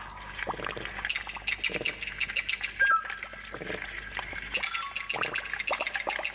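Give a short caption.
Water dripping: drops plop one after another at an uneven pace, each a short rising blip, with light clinking ticks among them.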